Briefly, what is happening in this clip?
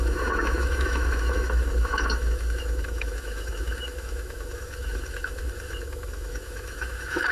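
Street traffic and engine noise heard from a bicycle riding on a sidewalk, with a heavy low rumble of wind on the microphone and scattered clicks and rattles.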